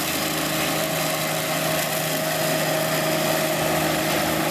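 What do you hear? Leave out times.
Toro Dingo mini skid steer running steadily under load, driving a flail mower through tall grass.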